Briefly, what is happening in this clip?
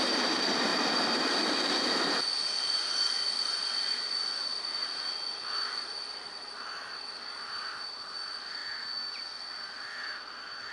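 Diesel-hauled passenger train passing at speed: a rising rumble of engine and wheels swells to a peak as the coaches go by.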